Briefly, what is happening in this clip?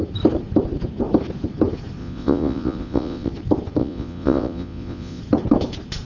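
Pen tapping and knocking against an interactive whiteboard's surface as numbers and units are written.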